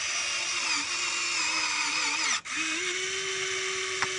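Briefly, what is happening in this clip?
Huina radio-controlled toy excavator's small electric gear motors whining steadily as it works the boom and bucket. The whine slides down and cuts off briefly several times as one movement stops and the next starts.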